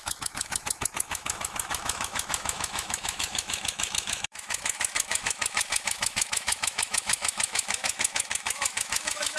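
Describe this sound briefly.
An engine running steadily close by, a fast even beat.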